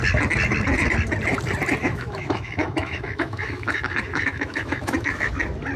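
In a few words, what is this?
duck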